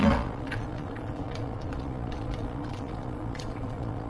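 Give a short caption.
Kitchen food-prep sounds over a steady low hum.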